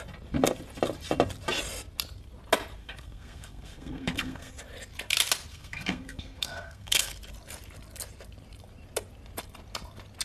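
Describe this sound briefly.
Fingers scraping and tapping on a stainless-steel plate as rice is gathered up by hand, in scattered short clicks and knocks, with soft eating sounds between.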